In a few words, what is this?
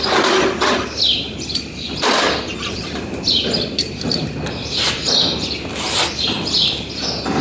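hiss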